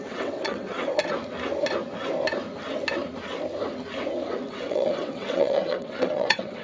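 Metal spoon stirring semolina into hot liquid in a metal pot, clicking against the pot wall about every half second over a steady rushing background.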